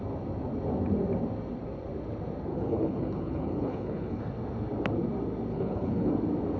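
Steady low background rumble, with a few short sharp clicks about five seconds in and near the end.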